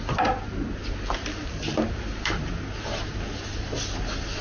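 Tableware being handled during a meal: a few light knocks and clicks, the sharpest about half a second in, over a low steady hum.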